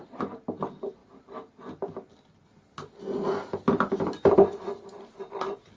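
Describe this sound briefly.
Office chair base parts being handled and fitted together on a wooden table.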